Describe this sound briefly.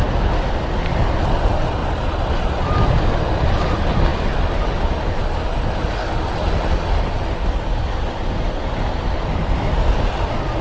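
Motorcycle on the move, heard from the rider's own bike: steady engine and wind rush on the microphone.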